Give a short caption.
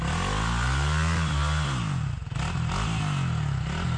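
Off-road motorcycle engine revving loudly, its pitch rising and falling again and again as the throttle is worked.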